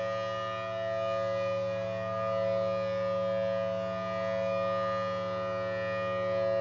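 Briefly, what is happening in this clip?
Federal Signal Thunderbolt 1000T outdoor warning siren sounding a steady tone of two notes at once, held at a constant pitch. Its rotating horn makes the loudness swell and dip slightly as it turns. The siren is very loud and healthy.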